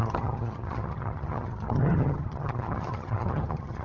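Workbench handling noises as a turbocharger housing is wiped with a rag and moved about: light clicks and low thumps, the loudest thump about two seconds in.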